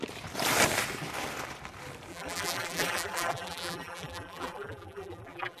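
Close-miked chewing and mouth sounds of a person eating chicken and shrimp Alfredo, with two louder noisy bursts, about a second in and around three seconds, and small clicks near the end.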